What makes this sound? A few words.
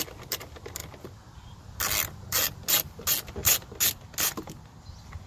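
socket ratchet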